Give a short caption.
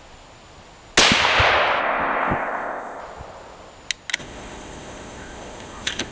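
A single rifle shot from a .308 Winchester Savage model 10 firing a 168-grain Hornady BTHP handload.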